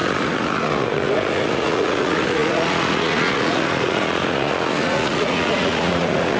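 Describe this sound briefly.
Engines of vintage racing sidecar outfits and a three-wheeler cyclecar running hard through a corner, loud and continuous, their pitch rising and falling with throttle and gear changes as they pass.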